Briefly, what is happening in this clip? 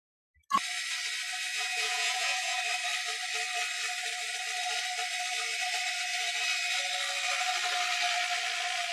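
Homemade table saw, its blade driven by a battery-powered motor, running and ripping a sheet of plywood along the fence.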